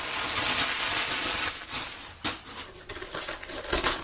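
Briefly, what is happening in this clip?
Clear plastic wrapping crinkling and rustling in irregular bursts as it is worked off a Comfyer electric spin mop's base, with one sharp click late on.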